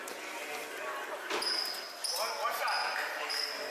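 Gym sounds of a kids' basketball game: a basketball bouncing on the court, with children's voices shouting. A high squeak comes and goes through the middle seconds.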